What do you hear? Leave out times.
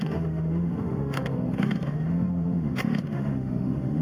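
Pull-start cord yanked several times on a Losi 5ive T's two-stroke gasoline engine, each pull a short sharp knock, over a steady engine drone in the background.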